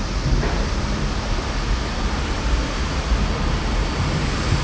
essen, rathaus galerie, entry to subway
Im Zugangsbereich zu den U Bahnen. Geräusche von Passanen, der Rolltreppenanlage und der Bodenreinigungsmaschine eines Reinigungsteams.
at the entrance to the subway station. souns of pasengers, the moving stairways and a cleaning machine
Projekt - Stadtklang//: Hörorte - topographic field recordings and social ambiences
Essen, Germany